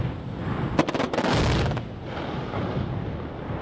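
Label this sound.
fireworks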